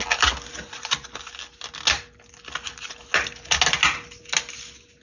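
Small plastic blister pack of wire nails being handled and opened: crinkling plastic and a scattering of sharp clicks.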